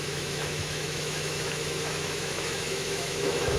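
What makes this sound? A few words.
car engine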